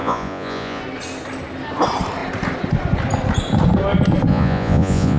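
Gymnasium sounds during a stoppage in play: thuds on the hardwood court that grow busier about halfway through, a few short high sneaker squeaks, and crowd chatter.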